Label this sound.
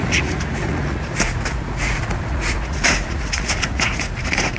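snow crunching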